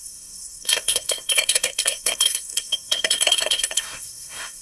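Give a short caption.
Epoxy resin being stirred in a small glass jar.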